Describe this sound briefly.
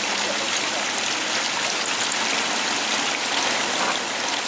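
Water from a small artificial rock fountain pouring and splashing steadily into the pool below.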